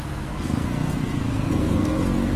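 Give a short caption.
Motor traffic on a busy city street: a continuous rumble of engines and tyres.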